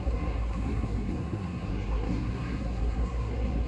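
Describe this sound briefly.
Norfolk Southern diesel-electric locomotive passing slowly at close range.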